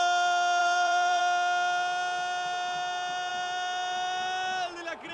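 A football commentator's long held goal shout, one unbroken note lasting about five seconds before normal speech resumes, over steady crowd noise.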